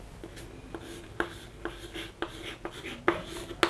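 Chalk writing on a chalkboard: faint, short taps and scratchy strokes as letters are written, starting about a second in and coming more often toward the end.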